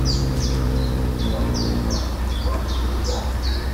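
Small birds chirping over and over, short falling chirps about three a second, above a steady low hum; a low droning tone fades out about two seconds in.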